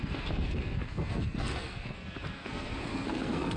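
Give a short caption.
Mountain bike riding fast down a dirt flow trail: wind buffeting the microphone over a steady rumble of tyres on dirt, with the bike clattering in sharp clicks and knocks over the bumps.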